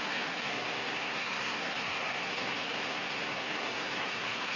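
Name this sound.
rain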